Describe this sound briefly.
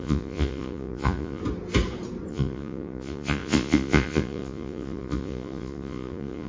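Scattered light clicks and knocks of utensils and cookware being handled.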